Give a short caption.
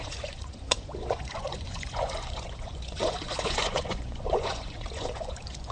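Shallow stream trickling over stones, with several bursts of splashing and pouring as skate shoes are pushed under, filled and lifted in the water.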